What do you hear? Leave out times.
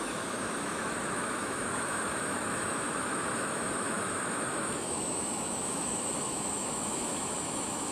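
Steady roar of ocean surf breaking on a beach, a continuous wash of noise whose tone changes abruptly several times.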